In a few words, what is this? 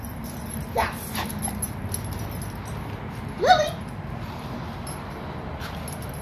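dog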